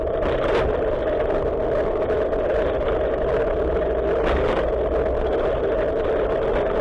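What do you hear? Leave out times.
Steady, loud wind and road rumble from a moving bicycle, picked up by an action camera on the ride. A few sharp knocks come through.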